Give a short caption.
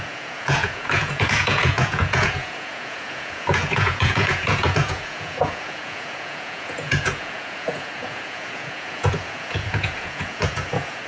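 Typing on a computer keyboard: runs of quick keystrokes in several bursts, with short pauses between.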